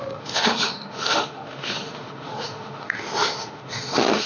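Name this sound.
plastic bag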